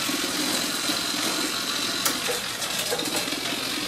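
Small RC servos whining quietly in short bursts as the KK2.0 flight controller in auto-level mode moves the ailerons to counter the plane being rolled by hand.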